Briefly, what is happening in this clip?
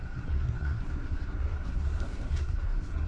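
Blue Bird school bus driving along a road, heard from inside by the driver's seat: a steady low engine and road rumble, with frequent short rattles and knocks from the body.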